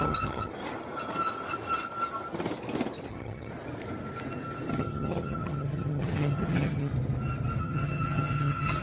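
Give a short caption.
Small excursion train running along the track, its wheels squealing in a steady high tone that comes and goes, with clicks over the rail joints.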